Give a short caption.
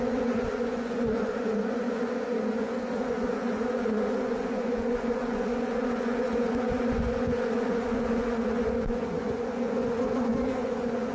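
Many honeybees flying around a hive entrance: a steady, dense buzz of wings.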